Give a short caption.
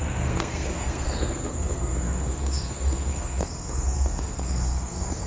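Steady high-pitched insect drone, with many short falling chirps coming and going above a low rumble.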